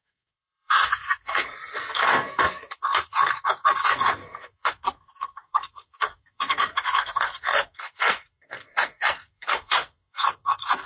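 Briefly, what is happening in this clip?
A hand tool scraping caked grime off a BMW E30 motor-mount heat shield, in runs of quick rasping strokes.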